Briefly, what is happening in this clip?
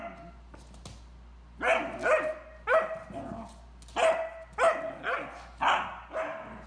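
A three-month-old Doberman puppy barking at a new toy.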